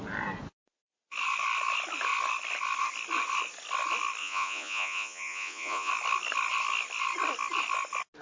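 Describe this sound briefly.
A dense chorus of animal calls.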